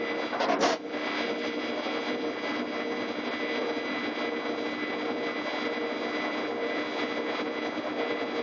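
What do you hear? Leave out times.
Steady hum and whine of a standing ET420 electric multiple unit's onboard equipment, heard in the driver's cab, with several steady tones over the noise.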